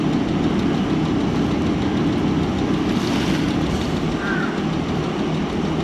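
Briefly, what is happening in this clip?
Steady low drone of running machinery, like an engine, at an even level throughout. A few faint short high chirps sound over it.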